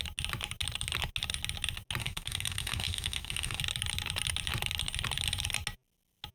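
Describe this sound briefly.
Fast, continuous typing on a Keychron Q1 Knob, an aluminium-cased, gasket-mounted mechanical keyboard fitted with Gateron Red linear switches: a dense run of key clacks.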